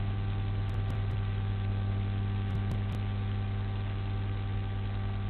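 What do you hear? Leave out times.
Steady electrical mains hum with a ladder of overtones, over an even hiss, unchanging throughout.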